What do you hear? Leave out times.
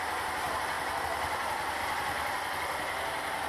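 Yamaha XT660R's single-cylinder four-stroke engine running through its stock exhaust, idling with a mechanical chatter.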